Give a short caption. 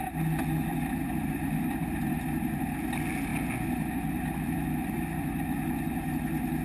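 Vintage race car engine heard from its open cockpit, running steadily at low revs while rolling slowly.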